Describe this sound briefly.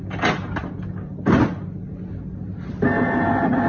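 Canon PIXMA G3420 ink-tank printer: three sharp knocks as its lids are shut, the third the loudest.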